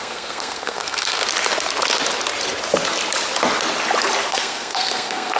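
Shallow muddy water splashing and sloshing as something is pushed and stirred through it by hand, with many small sharp splats and drips.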